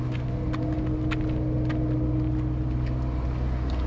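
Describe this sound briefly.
Parked motorhome running with a steady low mechanical hum, over scattered sharp clicks of footsteps on asphalt.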